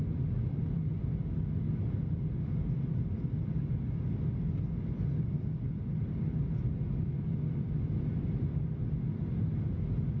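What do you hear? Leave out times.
Steady cabin noise inside a Boeing 737-800 during its descent, heard from a window seat beside the wing: the CFM56-7B turbofan engine's hum mixed with airflow over the fuselage, with a low rumble and a few faint steady tones above it.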